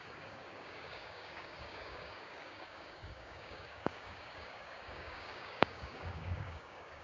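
Steady hiss of wind and calm sea water at a rocky shore, with low gusts of wind buffeting the microphone near the end. Two sharp clicks cut through it, one a little past halfway and a louder one about a second and a half later.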